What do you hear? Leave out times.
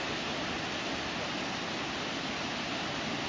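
Steady, loud rush of water pouring over Brooks Falls, a broad waterfall on the Brooks River.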